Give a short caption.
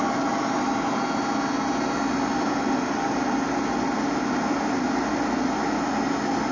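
Toolmex TUR630 CNC lathe running a short program, its main spindle drive turning at speed with a steady hum carrying several held tones.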